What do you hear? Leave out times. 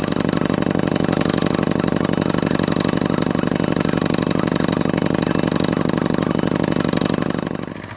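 Engine of a Dando Terrier tracked drilling rig running steadily while the rig works.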